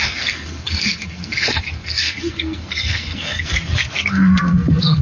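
Plastic rake scraping camel dung pellets over sand in a series of short scratchy strokes. Near the end a low droning sound about a second long is heard over it.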